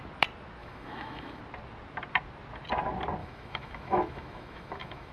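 Handling noise from fitting wires and connectors into a Ryobi miter saw's plastic handle housing: two sharp plastic clicks just after the start, then scattered small clicks and brief scraping and rustling.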